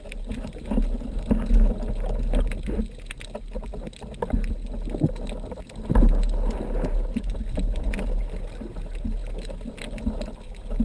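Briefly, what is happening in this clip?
Muffled underwater sound of water moving around the camera, with scattered clicks and knocks as a speargun and its shooting line are handled.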